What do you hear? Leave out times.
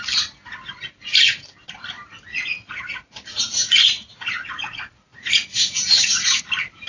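Budgerigars chirping and chattering in quick, irregular runs of short calls, with a few calls much louder than the rest.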